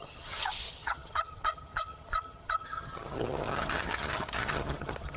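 Wild turkey calling: a quick run of about eight sharp notes, a little over three a second, lasting under three seconds. This is followed by a steady rushing noise.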